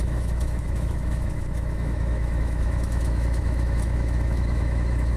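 Scania 113 truck's six-cylinder diesel engine running steadily under way, heard from inside the cab as a deep, even drone.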